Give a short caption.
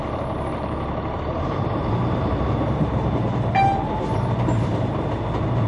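Inside the cabin of a 2004 Neoplan AN459 articulated bus, its Caterpillar C9 ACERT diesel engine running.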